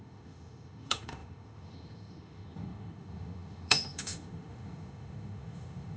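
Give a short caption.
A metal spoon and ladle clinking and scraping against steel cookware while dal is stirred and ladled out.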